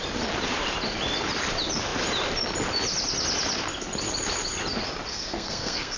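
Tall grass and weeds swishing and rustling as someone pushes through them on foot, with songbirds chirping throughout and a rapid trill about halfway through.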